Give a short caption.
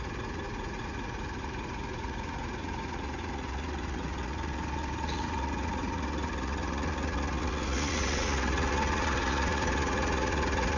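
Mitsubishi L200 pickup's 2.5-litre four-cylinder diesel engine idling steadily.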